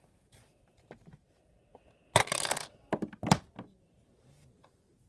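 Hard plastic toy playset pieces being handled on a table. About halfway through there is a loud half-second clatter, then a few sharp knocks.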